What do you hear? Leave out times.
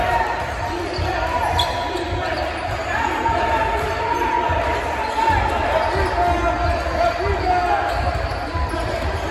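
A basketball bouncing on a gym's hardwood floor during play, repeated thuds, with spectators' voices throughout.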